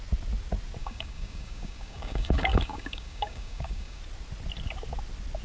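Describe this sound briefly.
Stream water heard from a camera submerged on a rocky streambed.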